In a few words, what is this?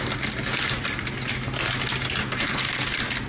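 plastic bag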